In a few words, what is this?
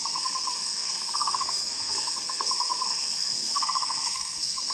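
barbet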